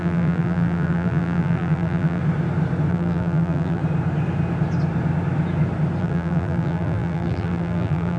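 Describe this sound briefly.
2TE10U diesel locomotive's 10D100 two-stroke opposed-piston diesel engines working under load.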